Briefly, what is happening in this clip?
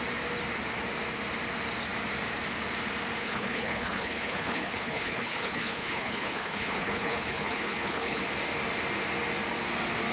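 Steady drone of a running engine, even throughout.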